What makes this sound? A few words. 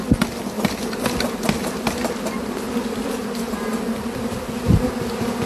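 bee swarm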